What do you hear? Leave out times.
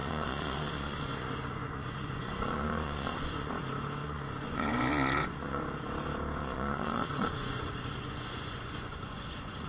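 Off-road dirt bike engine running on a trail ride, with the throttle blipped in several short bursts of revving.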